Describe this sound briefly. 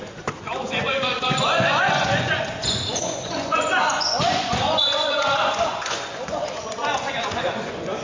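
Basketball bouncing on a hardwood gym floor during play, with players' voices calling out in a large, echoing sports hall.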